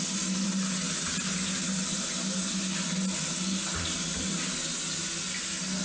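Kitchen tap running in a steady stream onto soaked wheat grains in a plastic colander, the water splashing through the grains as they are rinsed by hand, with a low steady hum underneath.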